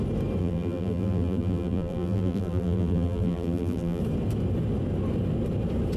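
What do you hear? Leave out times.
Cabin noise inside a McDonnell Douglas MD-11 airliner rolling out and taxiing after landing: a loud, steady rumble of engines and rolling wheels with a faint steady whine above it.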